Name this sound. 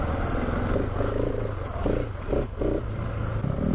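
motorcycle engine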